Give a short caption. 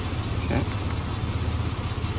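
1996 GMC Jimmy's 4.3 L V6 engine idling steadily as a low hum. It runs cleanly, with no misfires counted on any cylinder.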